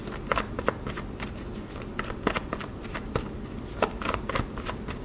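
Tarot deck being shuffled by hand: a run of quick, irregular soft ticks and slaps of cards against each other.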